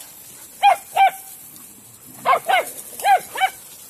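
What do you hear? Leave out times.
Silken windhound barking: short, high barks in quick runs of two to five, with pauses between the runs.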